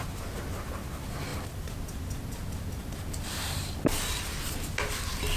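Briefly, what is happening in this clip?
Flour being sifted through a fine-mesh stainless steel sieve into a glass bowl: a soft, scratchy hiss that comes in patches.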